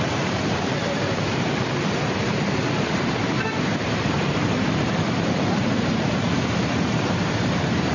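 Heavy monsoon rain falling in a steady, dense hiss, with traffic on the wet road mixed in.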